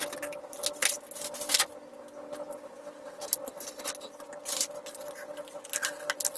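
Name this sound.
handled parts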